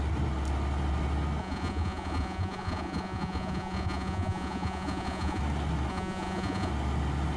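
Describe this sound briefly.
CAT D5K XL crawler bulldozer's four-cylinder diesel engine running steadily under load as it pushes soil and brush, with a thin steady whine over the engine drone.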